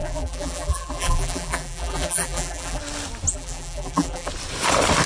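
A thick sheet of ice is handled with faint scratches and small crackles. About four and a half seconds in, it cracks and breaks apart with loud, dense crunching and shattering.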